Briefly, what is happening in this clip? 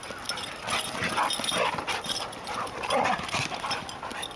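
Dogs barking and vocalizing as they play-fight, in several bursts.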